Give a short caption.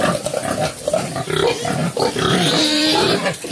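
Cambodian black pigs (Chrouk Kandorl), a sow and her piglets, grunting in a quick run of short repeated grunts.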